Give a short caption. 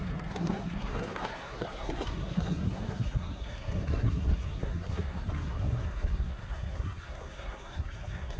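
Shallow seawater sloshing and splashing close to the microphone, with a low wind rumble on the microphone.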